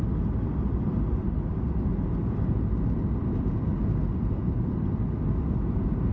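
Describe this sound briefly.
Steady cabin noise inside a Boeing 737 MAX 8 on approach: a loud, even low rumble of airflow and its CFM LEAP-1B engines, heard from a window seat over the wing.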